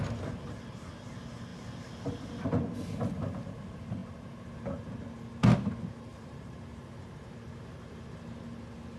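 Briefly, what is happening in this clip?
Freightliner New Way rear-loader garbage truck idling with a steady hum while trash carts are tipped by hand into its rear hopper, giving a string of irregular knocks and thuds from carts, lids and trash hitting the hopper.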